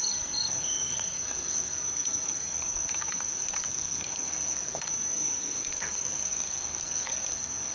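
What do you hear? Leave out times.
Steady, unbroken high-pitched insect buzz, an outdoor chorus of insects.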